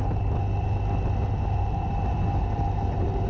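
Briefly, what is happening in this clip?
Motorcycle engine running at a steady cruising speed, with wind and road noise, heard from a camera mounted low on the bike.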